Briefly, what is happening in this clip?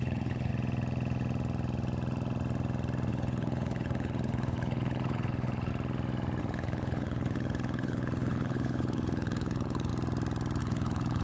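Vikyno RV 125-2 two-wheel tractor's single-cylinder diesel engine running steadily as it pulls its cage wheels through the mud of a flooded paddy field.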